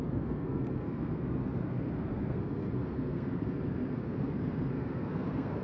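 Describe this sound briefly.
A Montreal Metro rubber-tyred train approaching through the tunnel, not yet in the station.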